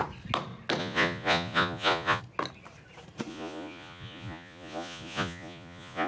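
Wooden block knocking down on the upturned ends of a tied bundle of cardboard firecracker tubes, about three knocks a second, to tap the tube ends level. The knocking stops about two and a half seconds in, followed by a few scattered knocks as the bundle is handled.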